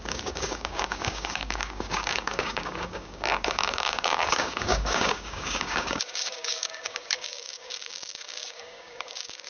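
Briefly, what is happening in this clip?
Plastic wrappers of Barni sponge cakes crinkling and being torn open, with irregular crackles, rustles and light clicks of packaging handled on a table.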